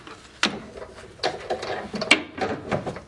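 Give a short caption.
Steel Watt's link suspension hardware being assembled by gloved hands under the car.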